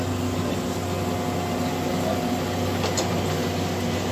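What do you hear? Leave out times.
A heavy diesel engine, most likely the road-construction machinery such as the motor grader, runs steadily with a constant low drone and an even pitch. Road vehicles pass over it.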